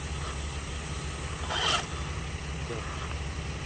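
Low, steady whir of an RC4WD TF2 K5 Blazer scale truck's electric motor and drivetrain as it backs up in the mud, with a short scratchy noise about two seconds in.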